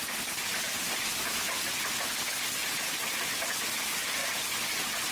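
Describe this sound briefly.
Hailstorm with heavy rain pelting the ground and the house: a dense, steady hiss.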